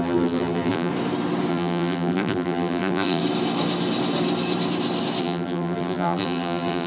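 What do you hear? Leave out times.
Claw crane machine running.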